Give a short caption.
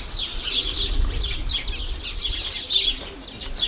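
A flock of sparrows chirping and chattering continuously, many quick overlapping chirps.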